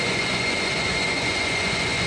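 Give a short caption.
Steady roar of centrifugal chiller machinery with a constant high-pitched whine.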